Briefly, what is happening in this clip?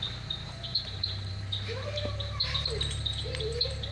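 A bird chirping over and over.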